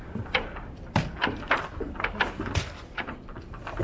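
Irregular short knocks and scuffs of footsteps on the walkway, with snatches of nearby people's voices.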